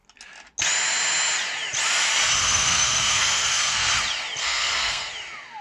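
Dyson V6 Trigger Pro cordless handheld vacuum's motor running with a steady high whine in three short bursts on the trigger, switched between economy and max mode. Near the end it cuts out and spins down in a long falling whine.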